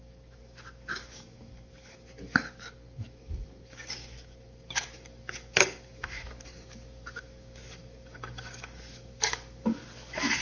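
Small metal parts of a Ronson gas lighter being picked up and set down on a cardboard tray: faint, irregular clicks and taps.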